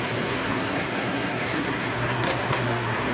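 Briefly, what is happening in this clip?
Steady hum of a running fan.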